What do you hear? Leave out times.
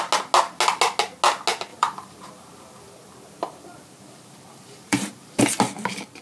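A big metal spoon clattering against a bowl while scooping: a quick run of about a dozen sharp taps, one more a little later.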